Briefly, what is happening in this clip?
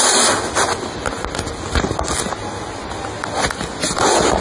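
Handling noises from a plastic action figure being moved about by hand and set on a wooden table.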